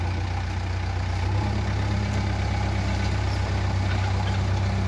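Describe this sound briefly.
JCB 3DX backhoe loader's diesel engine running steadily at low speed as the machine drives slowly, its pitch shifting slightly a few times.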